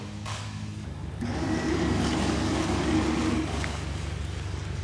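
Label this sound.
boat engine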